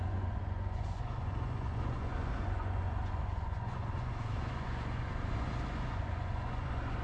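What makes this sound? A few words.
motorcycle engine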